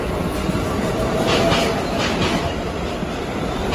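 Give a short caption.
New York City subway train rolling along a station platform with a steady low rumble.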